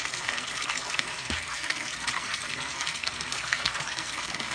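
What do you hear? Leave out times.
Steady splashing and gushing water in a koi pond, with many small sharp splashes as a crowd of koi thrash at the surface around a feeding hand.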